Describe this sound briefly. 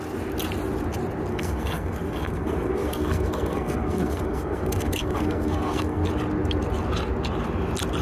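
Snow crunching and crackling in irregular clicks as a gloved hand scrapes it up off a car and packs it into a lump.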